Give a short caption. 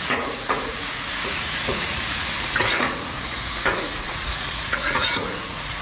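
Ground beef and canned chicken sizzling on a hot Blackstone flat-top griddle, with metal spatulas chopping and scraping across the steel surface in repeated sharp clacks.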